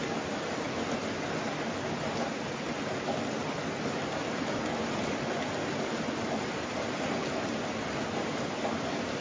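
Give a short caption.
Steady rain falling: an even hiss of many drops that holds at the same level without a break.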